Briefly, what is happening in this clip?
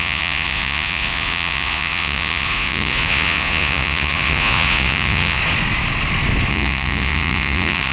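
John Deere 8300 MFWD tractor's six-cylinder turbo diesel engine running steadily, heard close up beside the engine compartment.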